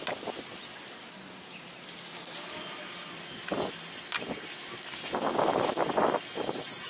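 Sawdust shaken from a glass jar onto a wooden board, a soft grainy rustle lasting about a second, with light taps and clicks as the jar and its lid are handled.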